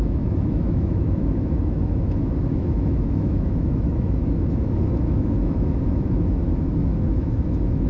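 Steady low roar of an Airbus A320's jet engines and rushing air heard inside the passenger cabin on the descent to landing, with a faint steady hum underneath.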